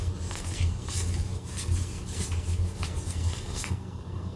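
Thin board-game cards leafed through and fanned in the hands: a run of light flicks and slides of card against card, over a low steady hum.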